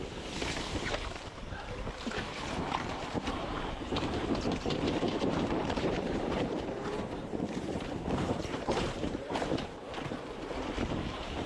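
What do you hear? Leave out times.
Wind buffeting the microphone over a dirt bike's engine, with a few sharp knocks.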